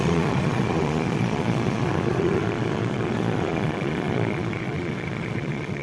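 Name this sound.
truck engine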